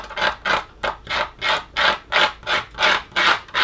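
Craft knife blade scratching short horizontal strokes into dry watercolour paper, about three or four quick scrapes a second. It is cutting into the paper's surface to lift out white highlights as sparkle on painted water.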